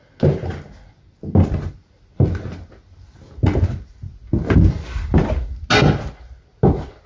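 Footsteps going down an old wooden staircase: a heavy thud on each tread, about one step a second, with one sharper, brighter step a little past the middle.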